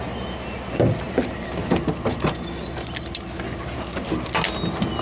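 Several sharp clicks, knocks and light metal rattles, the loudest about half a second in, as a pickup truck's rear door and the dog crate inside are opened and a leash is clipped onto the dog.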